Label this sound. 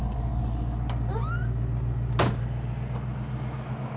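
car engine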